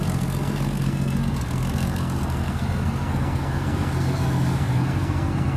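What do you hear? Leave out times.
Ford Mustang inline six-cylinder engine idling steadily.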